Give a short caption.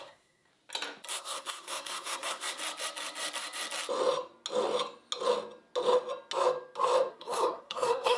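A pencil rubs lightly over paper laid on a stamped steel part.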